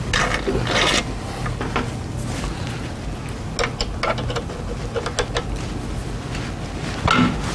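Small metal parts scraping and clicking as a screw is worked out of a DeWalt 788 scroll saw's arm pivot bearing by hand and with a thin tool. A short scrape comes first, then scattered light clicks, then one sharp knock near the end.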